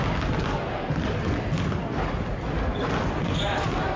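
Basketballs bouncing on a hardwood gym floor in short irregular thuds, over the steady chatter of a crowd in the bleachers.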